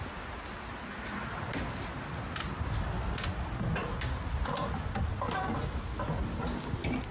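Scattered light clicks and knocks from a fifth-wheel RV's entry door being opened and footsteps going up its folding metal entry steps.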